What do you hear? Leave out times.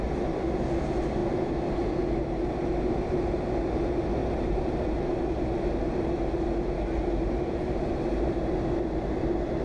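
Steady cabin noise inside a Boeing 757-200 airliner in flight: an even rush of engine and airflow noise with a constant low hum, unchanging throughout.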